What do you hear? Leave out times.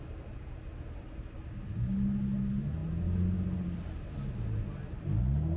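Street traffic at an intersection.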